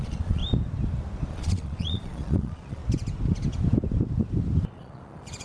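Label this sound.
bird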